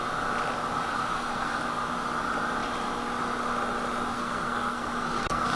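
Steady mechanical drone of running equipment: an even rushing hiss with a low steady hum under it.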